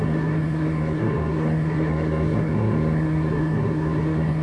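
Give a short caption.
A small boat's motor running steadily at cruising speed, holding one even pitch with no change in speed.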